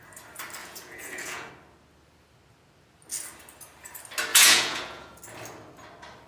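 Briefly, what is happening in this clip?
Steel squeeze chute head gate doors being worked by a hand lever and cable: a scraping, sliding stretch as the linkage moves.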